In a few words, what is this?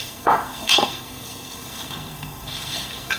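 mixing bowl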